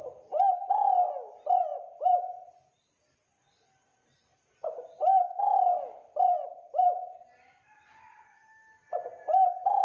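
Spotted dove cooing: three repeated phrases of about five soft, rolling notes each, roughly four seconds apart.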